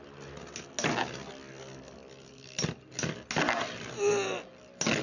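Two Metal Fight Beyblades with metal wheels spinning in a plastic stadium, clashing with sharp clacks several times, a few clustered around the middle.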